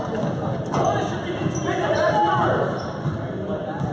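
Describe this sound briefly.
A basketball bouncing on a gym floor during play, under the steady chatter of spectators in a large hall.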